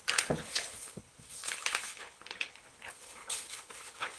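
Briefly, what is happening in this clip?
Sheet of printer paper being handled and rustled: a string of soft, irregular crinkles and clicks.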